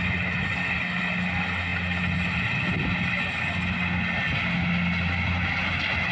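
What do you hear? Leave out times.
Kubota combine harvester running steadily while harvesting rice.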